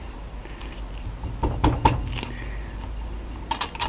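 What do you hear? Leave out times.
Light, irregular clicks and taps of small Solex moped engine parts being handled during assembly.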